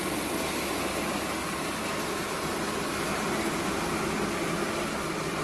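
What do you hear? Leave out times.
Small electric rice milling machine running steadily while hulling paddy: an even, unbroken whirring machine noise.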